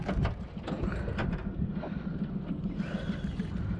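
Daiwa Certate LT 3000 spinning reel being cranked by hand, its gears and handle giving irregular clicks and short whirring strokes, over a steady low rumble.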